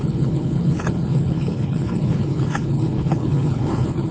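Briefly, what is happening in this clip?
Police car driving at highway speed, heard from inside the cabin: a steady engine and road drone with scattered clicks.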